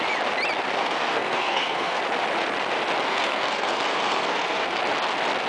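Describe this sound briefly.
Strong wind buffeting the microphone over the steady wash of rough surf breaking on the beach.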